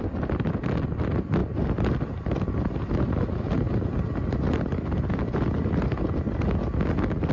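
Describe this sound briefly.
Wind buffeting and rushing over a phone microphone on a motor scooter moving at road speed, loud and irregular.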